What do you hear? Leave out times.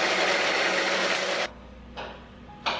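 Small personal blender running steadily with a constant whine, grinding shallots, garlic, chilies and a little water into a balado chili paste.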